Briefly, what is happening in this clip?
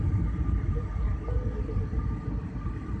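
Jet airliner cabin noise during descent: the engines and airflow make a steady low rumble, with faint steady tones above it, heard from inside the cabin.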